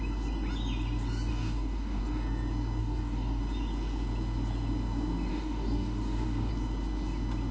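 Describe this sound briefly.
Steady electrical hum from the nest camera's audio feed.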